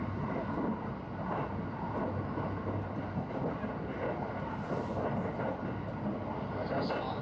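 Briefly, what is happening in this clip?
Limited express electric train running at speed, heard from inside the passenger cabin: a steady rumble of wheels on rail, with a few faint ticks.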